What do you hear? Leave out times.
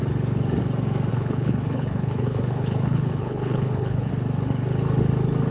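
A small two-wheeler engine running steadily at low speed while riding a muddy dirt track.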